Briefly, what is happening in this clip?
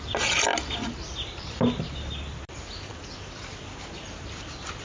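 Hand food preparation: papery red onion skins rustling as they are peeled, and knocks as onions are set into an aluminium bowl.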